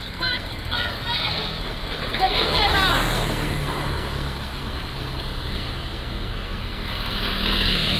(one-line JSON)
{"title": "椰油村, Koto island - In front of the restaurant", "date": "2014-10-28 17:35:00", "description": "In front of the restaurant, Small tribes, Traffic Sound", "latitude": "22.05", "longitude": "121.51", "altitude": "19", "timezone": "Asia/Taipei"}